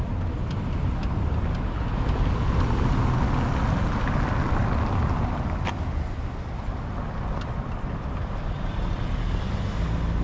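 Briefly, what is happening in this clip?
City street traffic.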